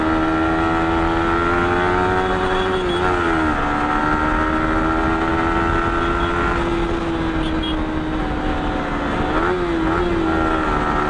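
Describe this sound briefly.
Yamaha R15M's single-cylinder engine running steadily at cruising speed, heard from the rider's seat, with wind rumble on the microphone underneath.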